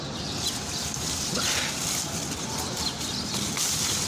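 Leaves and twigs of a custard-apple tree rustling as a fruit is grasped and pulled off the branch, with a few brief crackles, the loudest near the end.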